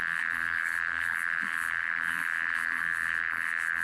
Rubikiai lake, Lithuania, underwater listening
Hydrophone recording in Rubikiai lake.